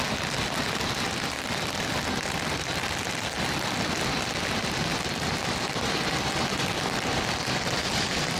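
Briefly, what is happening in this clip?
Steady hiss of rain.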